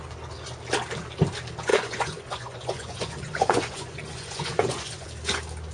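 Shallow water sloshing and dripping as dogs wade in a plastic kiddie pool, with scattered small splashes and knocks over a steady low hum.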